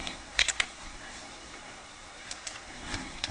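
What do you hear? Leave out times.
Computer keyboard typing, keystrokes coming in short runs with brief pauses between.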